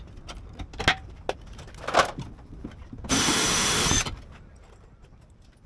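A power drill running briefly for about a second, with a few sharp knocks and clicks of tool handling before it.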